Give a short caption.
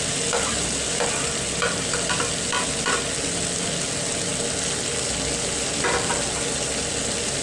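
Frying pan sizzling steadily with fried omena and onions as chopped tomatoes are added.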